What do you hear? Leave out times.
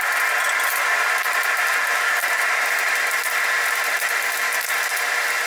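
Steady whir of a coal forge's air blower with a constant hum, easing off slowly, feeding a freshly lit, heavily smoking fire.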